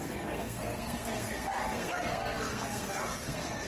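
A dog barking twice in quick succession a little under two seconds in, over a low murmur of people talking.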